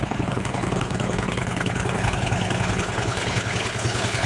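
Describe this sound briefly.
A Harley-Davidson Road King Classic's 103 cubic inch V-twin idling steadily through its aftermarket exhaust, with a pulsing exhaust beat.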